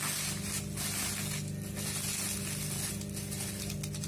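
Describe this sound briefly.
Plastic bubble wrap crinkling and crackling in irregular bursts as it is unwrapped and pulled off a spinning fishing reel.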